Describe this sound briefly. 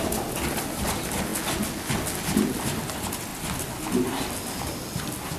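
Hoofbeats of a ridden chestnut horse going around on soft arena footing: a run of short thuds.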